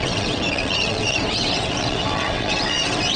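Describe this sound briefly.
Steady rumble of a passing train.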